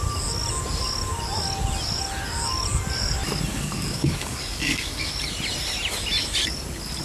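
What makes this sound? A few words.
liquid pouring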